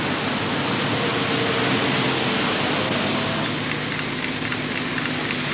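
A steady hiss of background noise, with faint low hum tones under it.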